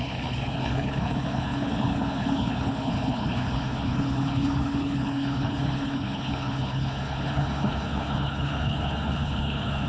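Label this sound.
snowcat engine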